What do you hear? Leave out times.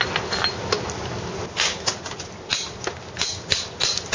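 Flintknapping: sharp strikes of a percussion tool on a spall of Fort Hood flint held in a gloved hand, knocking off flakes to rough out a scraper blank.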